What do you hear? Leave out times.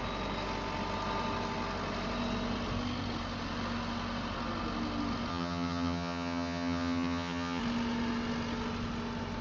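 Tractor diesel engine running steadily under load while pulling a seed drill through the field.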